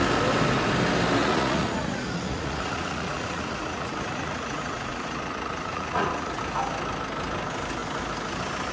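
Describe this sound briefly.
A vehicle engine running steadily.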